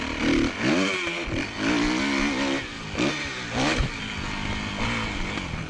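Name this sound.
dirt bike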